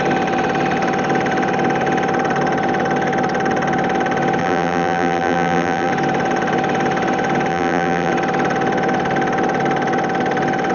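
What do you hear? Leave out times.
Super 8 film projector running: a steady mechanical whirr with a fast, even clatter and a constant high tone.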